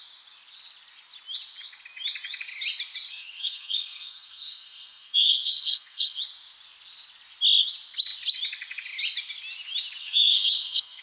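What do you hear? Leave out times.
Small birds chirping and trilling, with a few louder sharp chirps.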